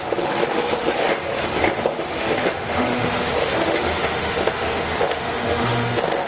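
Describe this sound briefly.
Portable DC metal disintegrator arc-eroding the cap of an aluminum rivet, its servo-fed electrode burning steadily: a loud, even buzzing hiss with a hum.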